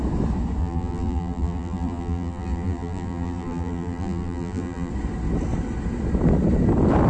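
Pakistan Railways passenger coaches of a departing express rolling slowly past, their wheels running over the rails in a steady rumble that grows louder near the end. Strong wind rumbles on the microphone underneath.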